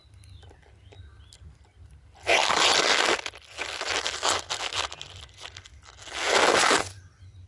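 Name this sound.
rustling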